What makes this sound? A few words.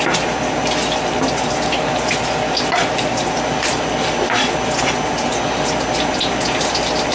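squid skinning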